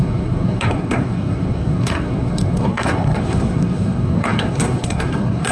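Small metal fiber-optic connector adapters clicking and clinking as they are handled and fitted to an OTDR's ports: a scattered series of short, light clicks, the sharpest near the end.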